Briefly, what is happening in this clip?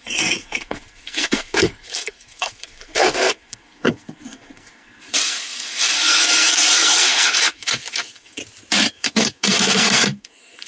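Hand-sawing a wooden board: runs of quick rasping saw strokes broken by pauses, with knocks and scrapes as the wood is handled.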